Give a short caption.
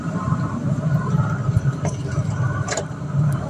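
Light clicks and knocks of plastic toy figures being handled and set down on a shelf, over a steady low hum.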